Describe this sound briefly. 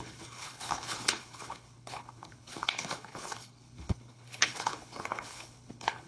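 Paper pages of a hardcover picture book being turned one after another, rustling and crinkling in irregular short crackles.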